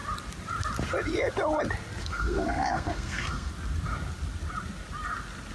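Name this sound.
human voice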